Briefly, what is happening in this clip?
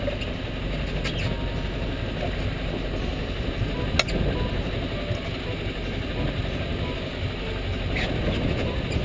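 Fishing reel being cranked as a hooked fish is reeled in to the boat, its gears and pawl clicking over a steady low rumble.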